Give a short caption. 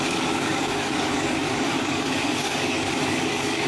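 Komatsu PC71 hydraulic excavator's diesel engine running steadily under working load while the machine pushes soil with its dozer blade.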